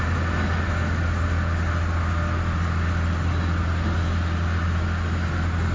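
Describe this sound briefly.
Cab interior of a cabover semi truck cruising on the highway in heavy rain: a steady low diesel engine drone with road and rain hiss over it.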